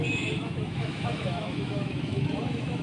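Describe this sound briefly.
Busy roadside street.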